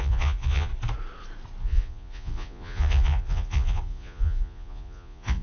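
Typing on a computer keyboard: a run of irregular keystrokes with dull thuds as a word is entered, then a single sharper click near the end.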